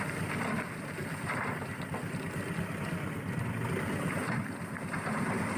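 Isuzu Elf dump truck running steadily as its tipper bed is hoisted, a rough, even vehicle noise.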